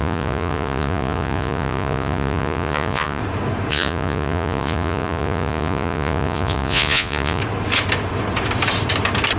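Handling sounds on a kitchen counter: a glass jug set down and a paper instruction sheet picked up, giving a few scattered knocks and rustles over a steady low hum.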